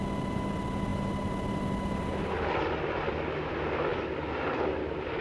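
UH-60 Black Hawk in flight, heard from inside the cabin: rotor and engine noise with a steady high transmission whine. About two seconds in it cuts to several Black Hawks flying overhead in formation, their rotor noise swelling and fading in pulses.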